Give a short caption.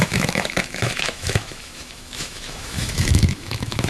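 Elastic bandage being unrolled and wrapped.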